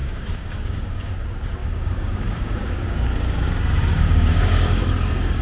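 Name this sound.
motor scooter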